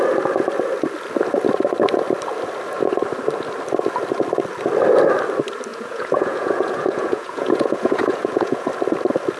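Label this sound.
underwater water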